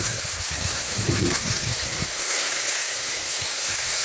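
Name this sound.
grass rustling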